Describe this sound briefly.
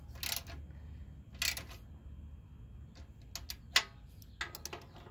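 Hand ratchet wrench clicking in short runs as its handle is swung back and forth, tightening nuts onto mounting studs.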